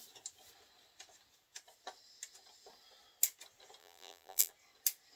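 Scattered light clicks and taps of a handle being fitted back onto a transducer pole (Summit pole), irregular, with the sharpest clicks about three and a half and four and a half seconds in.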